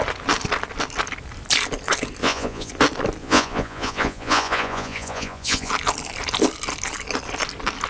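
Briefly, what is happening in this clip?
A person chewing mouthfuls of food close to the microphone, in ASMR style: a dense run of wet, crunchy mouth clicks.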